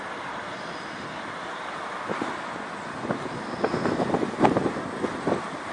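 Steady hum of distant city road traffic heard from high above the streets, with a run of short, irregular knocks or bumps from about two seconds in.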